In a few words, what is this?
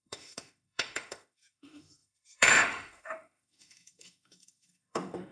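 wooden spoon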